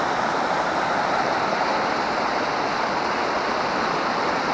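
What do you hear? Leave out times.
River water rushing over a weir and churning white beneath a footbridge, the river in strong flow.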